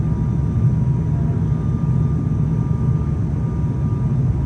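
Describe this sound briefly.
ATR-72 twin turboprop engines and propellers heard from inside the passenger cabin on approach: a loud, steady, deep drone with a faint steady whine on top.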